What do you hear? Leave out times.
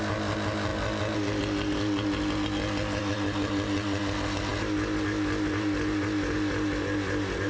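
Mercury 25 hp outboard motor running just after starting, catching and settling into a steady idle.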